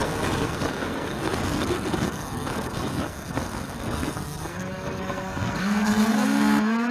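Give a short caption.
Small RC plane's motor and propeller heard from the onboard camera under heavy wind rush on the microphone.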